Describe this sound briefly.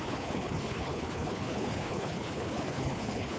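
River water rushing over rocks: a steady, even rush with no breaks.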